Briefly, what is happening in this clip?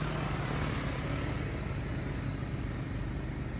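ATV engine running steadily while riding, with a constant rush of noise over it.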